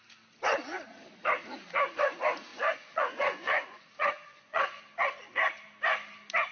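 Dog barking at a kangaroo, a rapid run of sharp barks, about three a second, starting about half a second in.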